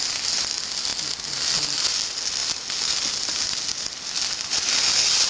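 Hot fat sizzling in a stainless steel frying pan as raw corn-dough arepas are laid in one after another; the sizzle swells and eases.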